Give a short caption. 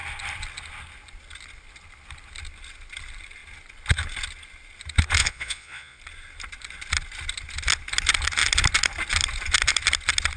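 Mountain bike riding on a rough trail, heard through a GoPro action camera's microphone: a steady wind rumble on the mic with tyre and frame noise.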